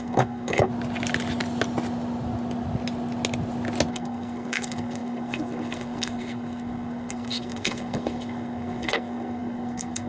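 Sharp metal clicks from a hand-held hole punch and eyelet setter squeezed on a journal cover: two loud snaps about half a second in, then scattered lighter clicks and knocks as the tool is worked and handled. A faint steady low hum runs underneath.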